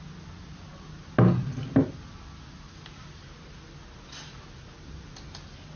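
A mug set down on a wooden desk: two knocks about half a second apart, the first the louder. A couple of faint computer mouse clicks follow near the end.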